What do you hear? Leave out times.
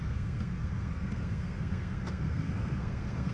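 Cabin noise of a Boeing 777-300 taxiing: a steady low rumble of the engines and rolling airframe.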